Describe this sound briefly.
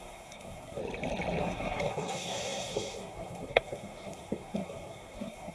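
Scuba regulator breathing heard underwater.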